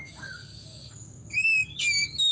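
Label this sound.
magpie-robin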